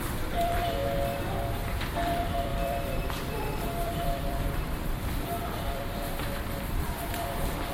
From the station platform to export direction
Xinfeng Township, Hsinchu County, Taiwan, 7 February 2017, ~13:00